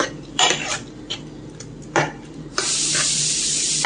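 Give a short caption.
Steel ladle stirring a wet mix of chopped ridge gourd, tomato and onion in a pressure cooker, with scattered clicks and scrapes of metal on metal.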